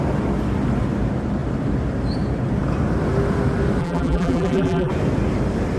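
Steady low rumble of city street traffic noise, cutting in abruptly just after the start.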